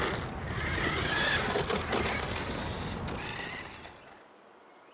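Small remote-controlled toy car with an electric motor whirring as it rolls across paving, with a few sharp clicks about two seconds in; it winds down and stops about four seconds in.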